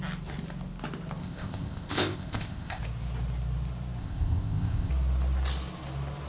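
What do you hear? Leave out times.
Cardboard retail box of a MiFi modem being handled and opened: a few sharp clicks and taps of the flaps.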